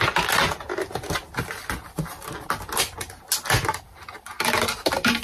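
Crinkling and clicking of Pokémon booster packs and their plastic packaging being handled on a desk, in irregular flurries of sharp clicks.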